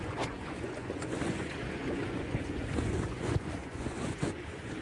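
Wind buffeting the microphone over waves washing against a rock wall at the sea's edge, with a few short sharp knocks, the loudest about three and a half seconds in.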